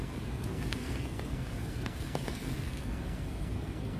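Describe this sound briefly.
Steady rain over a low rumble of road traffic, with scattered sharp ticks of drops.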